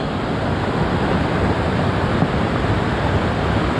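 Surf breaking and washing up over a stony, pebbly shore, a steady rush of waves.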